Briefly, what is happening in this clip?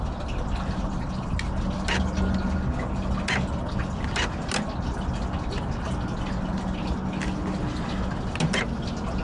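Several short, sharp clicks, scattered through, from the buttons and switches of a Megger EV test adapter being worked while an EV charger is tested. A low steady rumble runs underneath.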